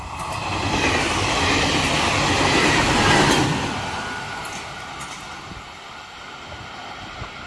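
CP class 592 diesel multiple unit passing, its diesel engine and wheels on the rails growing louder to a peak about two and a half to three and a half seconds in, then fading away.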